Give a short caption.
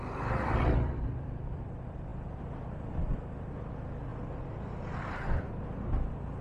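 Yamaha FZ25's single-cylinder engine running steadily at cruising speed, heard through wind rush on a bike-mounted camera's microphone.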